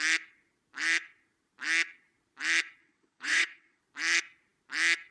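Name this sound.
waterfowl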